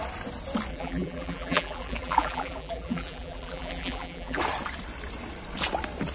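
Feet sloshing and squelching through shallow river water and soft mud, with scattered small splashes as a wet cast net is handled.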